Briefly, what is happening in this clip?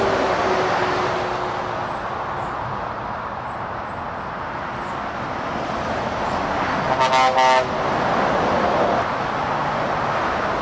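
Motorway traffic: lorries and cars passing steadily.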